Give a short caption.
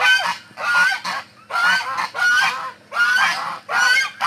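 A flock of domestic geese honking in agitated, aggressive bursts of quick repeated calls.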